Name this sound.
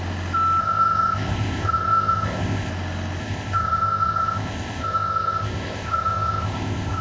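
boom lift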